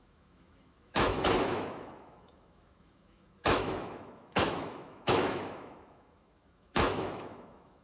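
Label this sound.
pistol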